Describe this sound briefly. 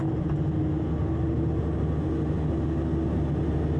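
Caterpillar hydraulic excavator's diesel engine and hydraulic system running steadily under working load, heard from the cab as the bucket spreads and levels soil.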